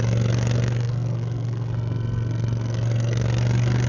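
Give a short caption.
Yamaha BT1100 Bulldog's air-cooled V-twin engine pulling the bike along at road speed.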